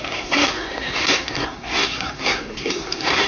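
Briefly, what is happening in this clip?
Crunchy cereal in milk being chewed close to the microphone: a run of short, crisp crunches.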